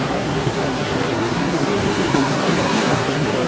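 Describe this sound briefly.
Heavy post-storm surf breaking on a rocky shore.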